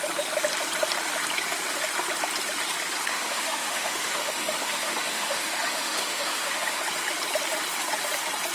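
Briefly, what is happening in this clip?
Mountain stream running over rocks.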